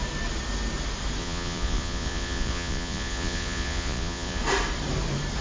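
Steady low rumble of indoor background noise with a faint steady high tone in it, and one brief noise a little under five seconds in.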